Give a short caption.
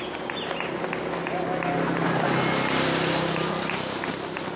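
Footfalls of many runners on the road, a quick uneven run of short ticks from running shoes.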